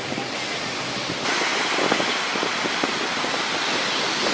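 Sea surf washing onto a sandy beach, mixed with wind on the microphone; the background noise changes abruptly about a second in.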